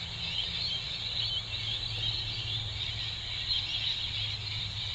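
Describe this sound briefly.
A flock of birds chattering.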